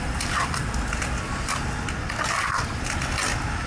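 Trowel scraping and scooping through wet cement mortar in a metal pan, in irregular strokes about every half second to a second, with a louder scrape about two and a half seconds in, over a steady low rumble.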